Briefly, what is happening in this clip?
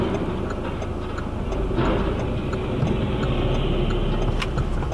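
Inside a moving car: the car's own engine and road noise with a steady light ticking. Several sharp knocks and thumps.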